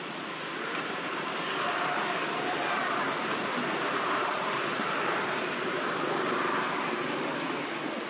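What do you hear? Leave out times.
Steady outdoor background noise with faint, scattered high calls.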